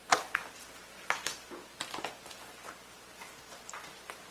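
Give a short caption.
Hands kneading and pressing a glossy green slime, giving sharp, wet pops and clicks at irregular spacing as air pockets in it are squeezed and burst.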